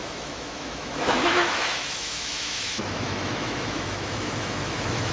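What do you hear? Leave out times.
Automated factory machinery running: a steady low hum under repeated clicks and clunks.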